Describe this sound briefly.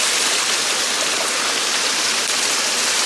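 Mountain stream rushing steadily over rocks.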